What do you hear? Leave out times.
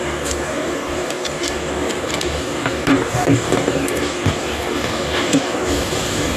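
Small metallic clicks and taps from handling a euro lock cylinder and its tools.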